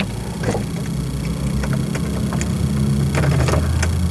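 Daihatsu Mira's 660 cc three-cylinder engine running at idle just after a key start, heard from inside the cabin; its steady hum settles lower about three seconds in. A few light clicks sound over it.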